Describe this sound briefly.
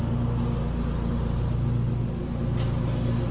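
Scag Tiger Cat zero-turn mower running steadily under load with its blades mowing and mulching leaves.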